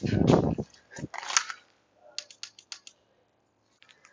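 Quick clicks, taps and scuffs of a person moving fast in gear on brick pavers, with a heavy low thump in the first second. The sounds come in short clusters, then stop for about a second before fainter taps return near the end.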